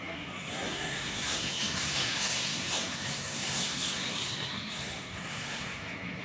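Electric RC off-road cars running on a dirt track: a steady rush of noise, with motor whines rising and falling as they speed up and slow down.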